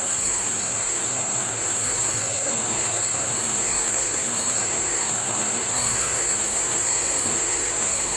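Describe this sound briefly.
Steady high-pitched drone of an insect chorus, crickets or similar.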